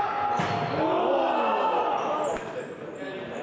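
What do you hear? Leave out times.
Futsal ball being kicked and bouncing on a hard indoor court, with sharp impacts scattered through, while players' voices call out throughout in an echoing sports hall.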